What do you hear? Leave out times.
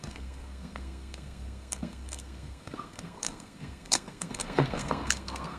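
Cast metal pieces of a Hanayama Cast Padlock puzzle clicking and rubbing against each other as fingers turn and slide them: a string of small, irregular clicks.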